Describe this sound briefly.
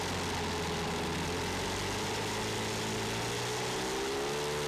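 Open-wheel race car engine idling at close range.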